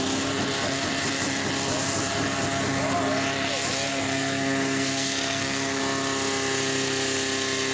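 Diesel farm tractor engine at full throttle, pulling a tractor-pull sled. Its pitch climbs briefly at the start, then holds steady and high under load.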